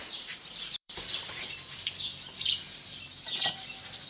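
Small birds chirping in the background, short falling chirps repeated several times, with a brief cut to silence about a second in.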